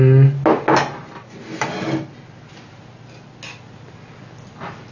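A short vocal sound, then a small ceramic bowl is set down on the table with a couple of light knocks, followed by a soft rustle and a few faint clicks of kitchenware being handled.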